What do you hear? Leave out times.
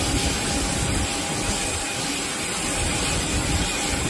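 Steady jet aircraft noise: a continuous rumble and hiss with a few faint steady whining tones.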